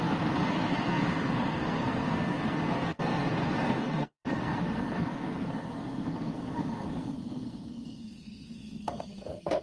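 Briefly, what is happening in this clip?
A round-bottom flask on a hotplate venting a jet of gas and flame from its neck.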